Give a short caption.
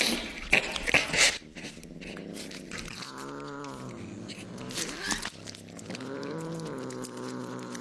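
Cats biting and chewing raw chicken.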